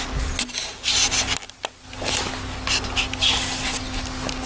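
Handheld camera being moved, with rubbing, rustling and scattered clicks over a faint steady hum. The sound drops almost to nothing for a moment a little under two seconds in.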